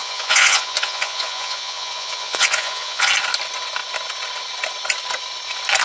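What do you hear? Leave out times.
Irregular clicks and rattles of a black plastic cable drag chain and small parts being handled.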